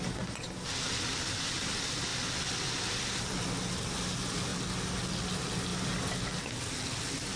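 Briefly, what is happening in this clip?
Biryani sauce and rice sizzling in a hot metal pan on a gas burner.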